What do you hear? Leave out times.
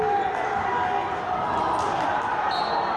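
Basketball game in a large arena: a ball bouncing on the hardwood court amid a steady din of crowd voices and shouts.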